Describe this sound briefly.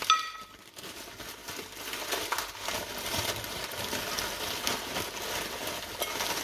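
Mixed vegetables poured from a crinkling plastic bag into a glass baking dish.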